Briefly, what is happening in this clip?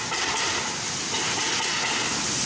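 Heavy rain and wind of Cyclone Amphan making a steady, loud hiss.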